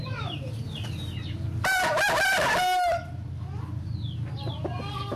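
A rooster crows once, about one and a half seconds in, a loud call lasting a little over a second.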